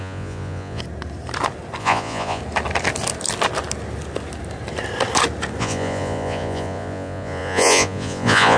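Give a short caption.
Close handling noises: scattered clicks, scrapes and crinkling rustles.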